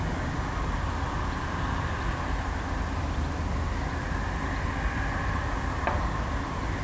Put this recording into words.
Nahrávka u vstupu do evangelického kostela ve Václavicích. během festivalu Ars Poetica 2022